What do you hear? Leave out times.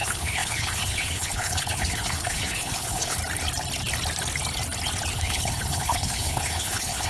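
Small pond waterfall trickling steadily over stacked stone ledges into a shallow pool.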